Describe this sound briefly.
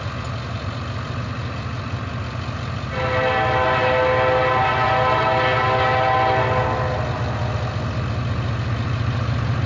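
Lead CSX SD40-3 diesel locomotive sounding its air horn in two long blasts, the opening of a grade-crossing signal, over the steady low rumble of the approaching locomotives' engines.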